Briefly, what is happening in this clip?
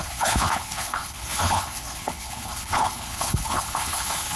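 A dog snapping and gulping at a garden-hose spray, with water splattering in irregular bursts and a few sharp jaw clicks.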